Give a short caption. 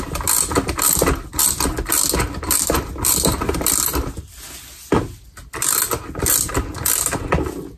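Rapid metallic ratcheting clicks in runs of strokes as a part clamped in a bench vise is worked by hand.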